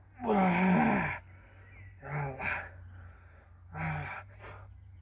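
A man's wordless vocal strain while he forces his hands to tear a pack of playing cards: one long effortful cry about half a second in, then two shorter bursts.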